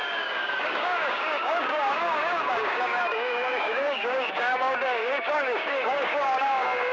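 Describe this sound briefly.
CB radio receiver on channel 28 picking up skip: unintelligible, distorted voices over the radio.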